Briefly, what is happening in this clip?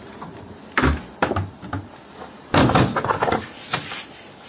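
Laundry being loaded by hand into a front-loading washing machine: cloth swishing, with an irregular series of knocks and thunks from handling the machine's door and detergent drawer.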